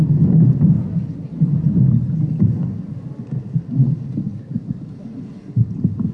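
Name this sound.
microphone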